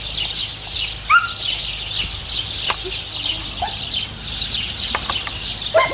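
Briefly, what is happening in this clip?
Many birds chirping at once in a dense, continuous chorus of rapid high chirps, with a few louder single calls now and then.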